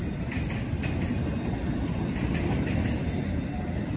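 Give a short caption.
CSX freight train's cars rolling past: a steady low rumble of steel wheels on rail, with the clickety-clack of wheels crossing rail joints.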